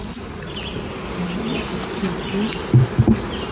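Honeybees buzzing close by, the pitch wavering as individual bees fly past. A few short, sharp knocks come about two and a half seconds in.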